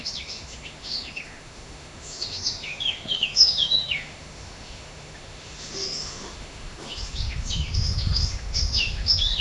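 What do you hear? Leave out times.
Songbirds singing in short phrases of quick, high, falling notes, several phrases one after another.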